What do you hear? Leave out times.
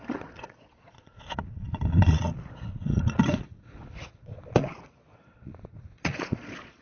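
Scattered knocks and sloshing of slush and broken ice in a hole chopped through pond ice, with stretches of low rumbling handling noise on the microphone.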